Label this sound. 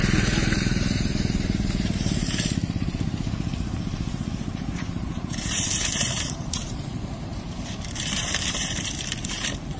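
dry grass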